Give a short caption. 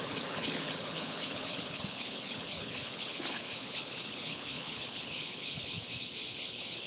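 Insect chorus.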